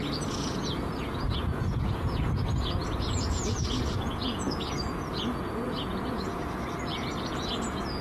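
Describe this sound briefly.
Birds singing and chirping throughout, while a Class 321 electric multiple unit approaches.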